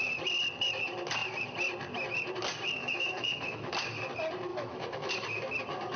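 Live sound of a traditional dance troupe: a high, warbling whistle-like tone held throughout, over sharp percussive beats about every 1.3 seconds.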